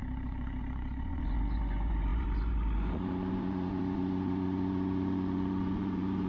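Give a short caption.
Audi RS3 8V's 2.5 TFSI five-cylinder engine heard through its RS exhaust with both exhaust valves held open by an SST valve-control box, pulling through the gears in town.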